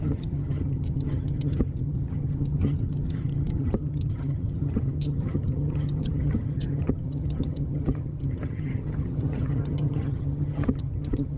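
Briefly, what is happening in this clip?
Wind rumbling on the microphone, with the scuffing crunch of footsteps on a dry dirt path.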